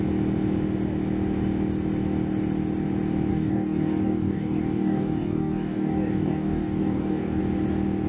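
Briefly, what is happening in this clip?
Rolls-Royce Trent 1000 turbofan engine of a Boeing 787-9 heard from inside the cabin during climb-out.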